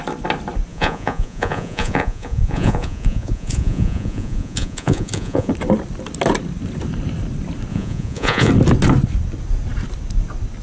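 Irregular clicks and knocks of tackle and handling on a small boat as a small fish is played in on an ultralight jigging rod, over a low rumble of wind and water. A louder cluster of knocks comes about three-quarters of the way through.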